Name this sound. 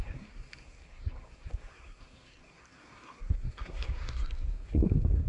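kayak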